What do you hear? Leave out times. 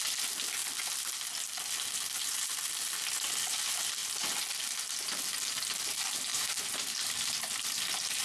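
Chicken pieces sizzling in oil in a nonstick frying pan over a gas flame: a steady frying hiss. A few sharp knocks come through it as the pieces are stirred with chopsticks.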